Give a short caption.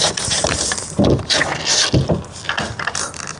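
Irregular mechanical clicks and knocks from a scoped bolt-action Savage Mark II .22 rifle being handled and adjusted on a bench rest.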